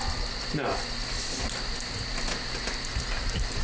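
Steady high, cricket-like insect chirring, with two brief soft rustles about a second and nearly two seconds in.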